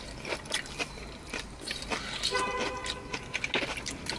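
Close-up eating sounds: biting and chewing crisp fried chicken wings, a scatter of short sharp crunches and wet mouth clicks.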